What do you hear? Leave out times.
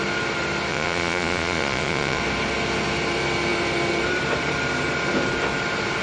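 Garbage truck.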